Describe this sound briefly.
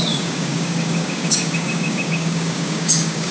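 Birds calling: a short run of notes stepping down in pitch, heard several times, with a few sharp clicks in between.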